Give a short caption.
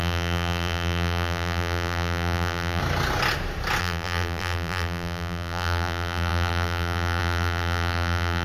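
YTO EF804 tractor's diesel engine idling out of gear for a sound check.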